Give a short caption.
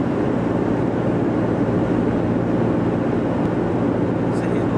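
A steady, loud mechanical drone with a constant low hum, holding an even level throughout.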